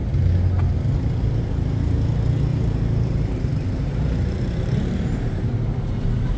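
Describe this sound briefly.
City street traffic.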